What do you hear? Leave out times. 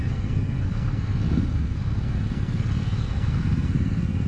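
Kawasaki Z900's inline-four engine running steadily at low speed while the bike is ridden slowly over a dirt lot.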